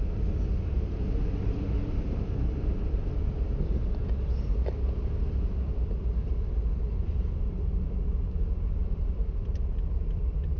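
Steady low rumble of a car driving along a road, heard from inside the cabin: engine, tyre and wind noise.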